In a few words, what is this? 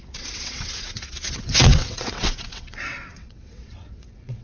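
car window knocking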